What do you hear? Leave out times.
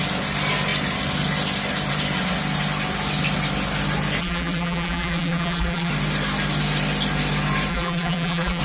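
Large home aquarium's filter and aeration running: a steady rush of bubbling water over a low, steady pump hum.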